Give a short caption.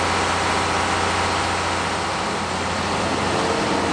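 Steady hiss of steam with a low hum and no exhaust beat, from the C57 steam locomotive.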